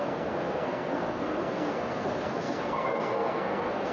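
Busy dog-show hall din: a steady murmur of many voices with dogs barking in the hall, and a brief high tone about three seconds in.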